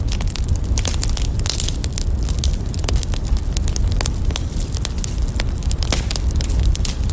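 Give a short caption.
Crackling fire: many irregular small pops and snaps over a low, steady rumble.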